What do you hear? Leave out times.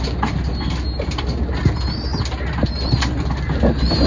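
Racing pigeons cooing in a loft, with a few light taps and scuffs as the birds move about and faint high chirps now and then.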